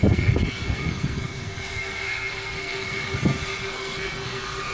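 A camera drone's propellers humming steadily with a high whine. During the first moment, loud wind buffets the microphone, then dies away.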